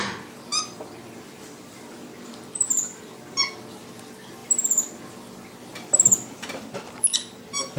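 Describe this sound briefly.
Capuchin monkey giving repeated short, high-pitched squeaks and chirps, about ten calls spread through, the fussing of a tired young monkey. A few knocks sound among them.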